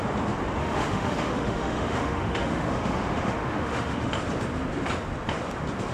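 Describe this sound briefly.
Class 66 diesel freight locomotive's two-stroke V12 engine working hard as it passes.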